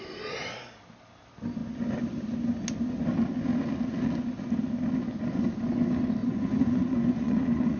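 A quick breath in, then a long steady blow through a telescopic pocket bellows tube into a wood-burning stove's fire. From about one and a half seconds in, the air rushes with a low, steady drone that holds for about eight seconds as the forced draught fans the flames.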